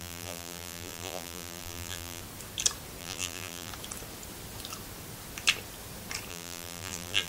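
Wet mouth sounds very close to a microphone: scattered, irregular wet clicks and smacks, mostly faint, with a few louder ones.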